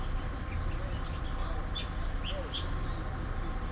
新屋福興宮, Taoyuan City - In the square of the temple
In the square of the temple, Bird call, Tourists, Hot weather, Binaural recordings, Sony PCM D100+ Soundman OKM II